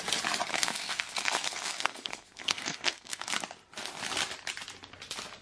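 Clear plastic wrapping crinkling and rustling continuously as a rolled neoprene playmat is unwrapped from it.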